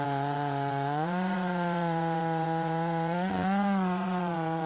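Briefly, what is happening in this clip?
Husqvarna 44 two-stroke chainsaw idling.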